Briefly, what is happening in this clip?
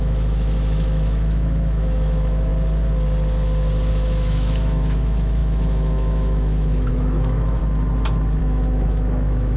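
New Holland Kobelco E50.2 mini excavator working from the cab: the diesel engine running steadily under a hydraulic whine that shifts in pitch as the boom and ditch-cleaning bucket move, with a few sharp knocks and two short hissing swells.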